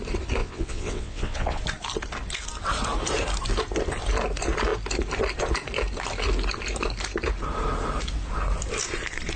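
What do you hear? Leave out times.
Close-miked eating of saucy spicy stew: wet chewing, biting and sticky smacking clicks, with meat being torn apart by hand.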